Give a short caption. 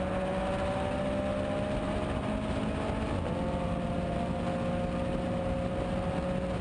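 Subaru Forester XT's turbocharged flat-four on a drag-strip pass, heard from on board.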